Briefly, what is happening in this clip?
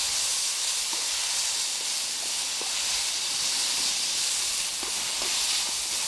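Sliced bell peppers and onions sizzling in hot olive oil in a skillet over a campfire, a steady loud hiss, with a few light clicks of a spatula in the pan.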